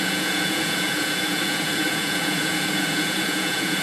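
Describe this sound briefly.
Gas-fired steam humidifier's burners and combustion blower running at full firing rate: a steady, even rushing sound with several steady tones over it. The burners are fired at 100% demand output and left to burn in before a combustion analysis.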